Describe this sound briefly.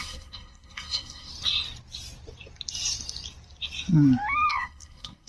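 Newborn kitten mewing.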